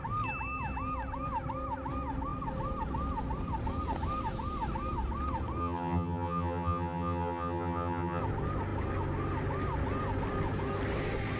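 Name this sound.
siren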